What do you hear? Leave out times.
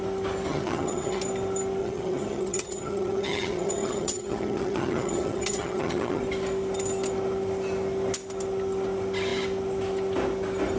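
Steady electric machine hum under irregular metallic clinks and knocks as steel bolt blanks are handled and set into a machine's die fixture.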